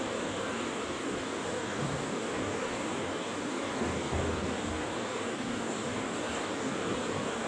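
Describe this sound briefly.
Steady background hiss of room noise.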